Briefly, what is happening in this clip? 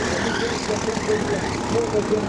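Go-kart engines running and revving as karts drive through the corners of the track, with a voice heard over them.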